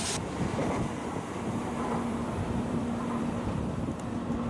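N700-series shinkansen train running past: a steady rush of running noise, with a hum that cuts in and out from about two seconds in.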